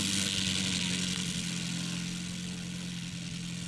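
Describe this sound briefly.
Six-cylinder petrol engine of a large model biplane idling steadily on the ground.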